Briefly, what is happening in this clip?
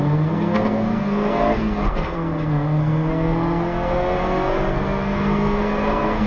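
Ford Escort drag car's engine held at steady high revs on the line.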